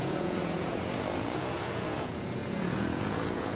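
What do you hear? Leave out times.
Dirt-track motorcycle engines revving up and down as the bikes race round the oval, the pitch repeatedly rising and falling.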